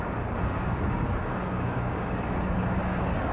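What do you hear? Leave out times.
Airbus A319's jet engines spooling up to takeoff thrust.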